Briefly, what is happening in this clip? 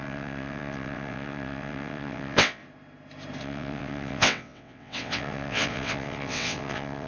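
Laser cutter running with a steady hum.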